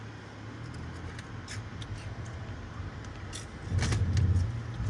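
Car rolling slowly along a dirt track, heard from inside the cabin: a steady low engine and tyre rumble with scattered small clicks and rattles. About four seconds in, a heavier low rumble swells up briefly.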